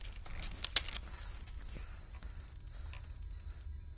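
Clatter and clicking of an e-mountain bike being hung from a hanging scale on a repair stand: a sharp click about a second in, then a run of quick clicks, over a low rumble of handling.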